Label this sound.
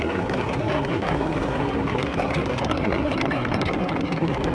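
train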